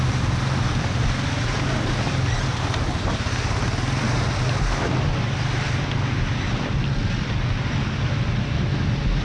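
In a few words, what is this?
ATV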